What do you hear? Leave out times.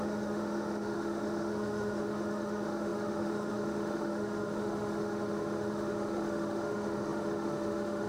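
Aeroprakt A22LS ultralight's propeller engine running steadily in cruise, heard inside the open cockpit.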